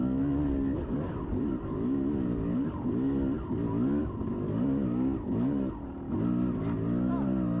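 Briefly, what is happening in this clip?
Dirt bike engine being ridden off-road, revving up and down continuously.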